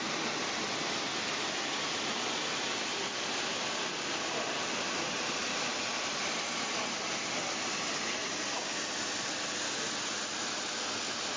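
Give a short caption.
A PVC edge band extrusion line running: a loud, steady rushing noise of the machinery, with a faint high whine held throughout.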